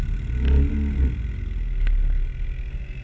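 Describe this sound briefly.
Can-Am ATV engine heard from on board as the machine rides a trail.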